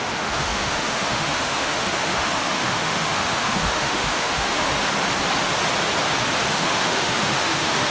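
Waterfall: steady rushing of falling water, growing a little louder.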